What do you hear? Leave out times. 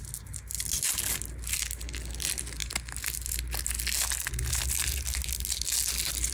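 Lollipop's plastic wrapper being crinkled and torn off by hand. It makes a run of small crackles.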